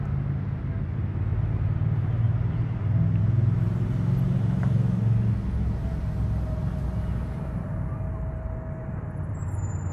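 Steady low rumble of motor traffic, with a faint held tone coming in about five seconds in and a short sharp sound near the end.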